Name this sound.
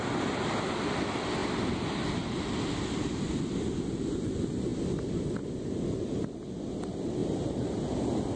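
ocean surf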